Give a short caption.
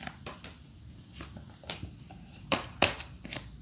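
Tarot cards being handled and laid out on a wooden tabletop: a long run of faint, crisp card clicks and taps, some in quick strings.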